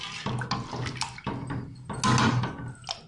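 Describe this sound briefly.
Water poured cup by cup into a cooking pot of fried biryani masala, splashing in several uneven pours.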